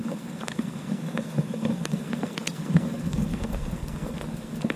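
Rain falling, with single drops tapping irregularly close to the microphone. A low rumble joins about three seconds in.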